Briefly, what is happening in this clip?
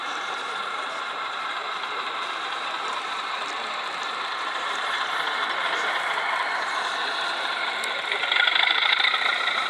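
Model Class 37 diesel locomotive 37114 running.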